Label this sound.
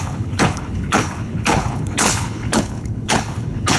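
hatchet chopping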